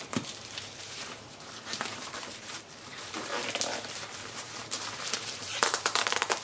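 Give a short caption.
Taped plastic mailing bag being handled and picked open by hand, the plastic and packing tape crinkling and crackling irregularly.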